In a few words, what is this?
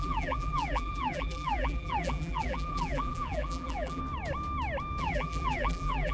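siren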